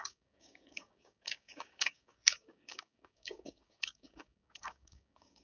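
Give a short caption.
A person chewing and crunching food close to the microphone, with many short wet mouth clicks and smacks, as she eats rice and curry by hand.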